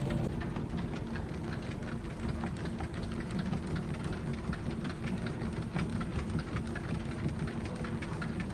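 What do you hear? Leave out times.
A machine running steadily.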